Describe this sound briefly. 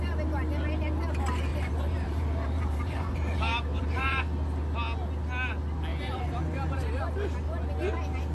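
Large mobile diesel generator running steadily with a constant deep hum, with people's voices over it.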